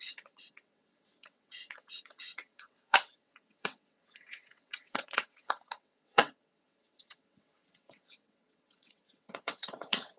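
Small dollops of solid coconut oil being dotted into a glass baking dish: faint scattered clicks and soft squelches, with a few sharper clicks against the glass in the middle. Near the end a gloved hand starts rubbing the oil over the dish.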